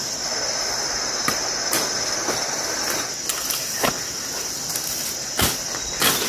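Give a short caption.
Steady high-pitched insect chorus, like crickets, with scattered sharp knocks and snaps throughout.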